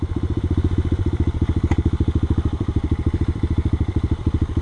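Orion X-125 pit bike's 125 cc single-cylinder engine idling steadily with a rapid, even putter. A faint tick is heard about two seconds in.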